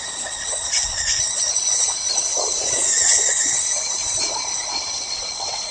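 Tea kettle whistling at the boil: a steady, high, thin whistle that sags slightly in pitch about two and a half seconds in, over a faint hiss, cutting out for an instant near the end.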